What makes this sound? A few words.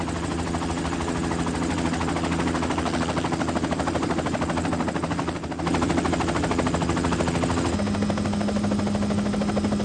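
helicopter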